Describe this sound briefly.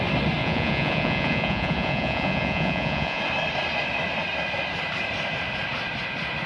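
Freight train wagons rolling past, their wheels clattering steadily over the rail joints with a continuous rumble and faint high ringing tones.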